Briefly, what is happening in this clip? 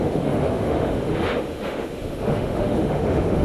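Wind rushing over the microphone of a camera on a moving bicycle, with a low road rumble.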